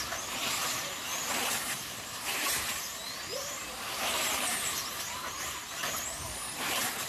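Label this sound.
slot car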